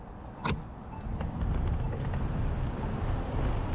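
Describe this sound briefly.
City street traffic: cars passing with a steady low rumble and a faint engine hum now and then.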